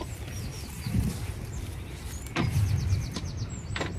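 A sharp knock about two and a half seconds in, over a low rumble and a few faint high chirps.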